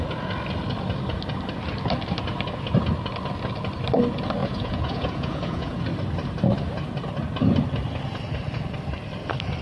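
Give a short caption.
Maruti Swift Dzire's 1.2-litre petrol engine running low as the car moves slowly along a dirt track.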